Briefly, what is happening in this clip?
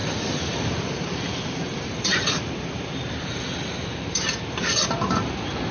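Metal spatula clinking and scraping against a steel wok and pans in short clusters, over a steady low background rumble.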